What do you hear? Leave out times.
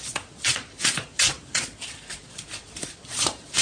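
A deck of tarot cards shuffled by hand, overhand.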